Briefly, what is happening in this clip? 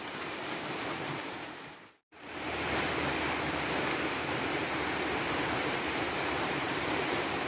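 Heavy rain falling steadily, an even hiss of downpour.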